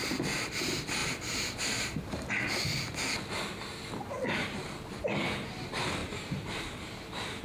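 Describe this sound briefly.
A person sniffing and breathing hard in short, irregular bursts.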